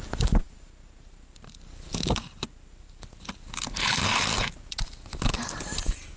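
Close handling noise on the camera: a sharp knock about half a second in, scattered clicks, and a rustling scrape a little after the middle as something rubs against it and covers the lens.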